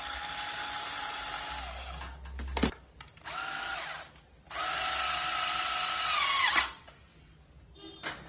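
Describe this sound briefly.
Cordless drill-driver driving screws into the ceiling fan's blade brackets.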